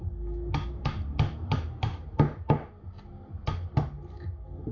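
A run of sharp knocks, about three a second, from a hand tool tapping on an airsoft rifle's lower receiver during disassembly. It starts about half a second in, with a short pause partway through.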